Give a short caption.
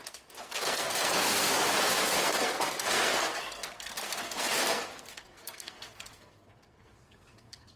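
Crushed aluminium drink cans clattering and rattling against each other on a performer's can-covered costume as it moves.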